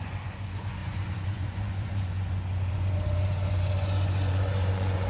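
Vehicle engine running with a steady low hum, growing louder about three seconds in.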